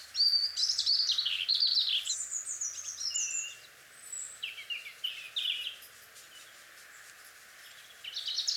Soundscapes > Nature
Bird in a tree with slight wind in leaves, recorded on a Rode NTG-3 and edited to be used as an infinite loop.